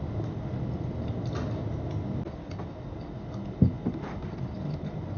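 Light clicks and taps of green mussel shells being handled and picked apart by hand over a plate, with one sharper thump about three and a half seconds in, over a low steady background noise.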